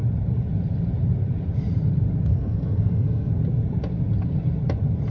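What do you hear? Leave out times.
Fireworks going off in the distance.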